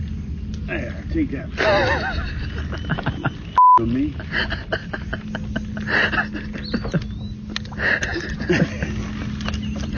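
A single short, loud steady beep about three and a half seconds in, a censor bleep dubbed over one word, amid people talking.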